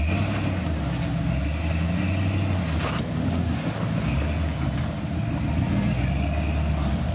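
Off-road vehicle engine running steadily at low revs during slow rock crawling.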